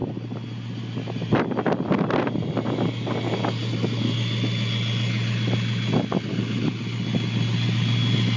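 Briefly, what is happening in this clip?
A few dashboard chime beeps.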